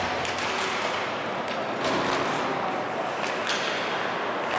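Ice hockey rink noise: a steady wash of crowd and skating noise with scattered sharp knocks of sticks, puck and boards, several a second at the busiest.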